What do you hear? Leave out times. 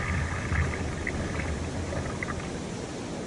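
Ocean surf washing in around the shallows with wind buffeting the microphone, a steady rush over a low rumble.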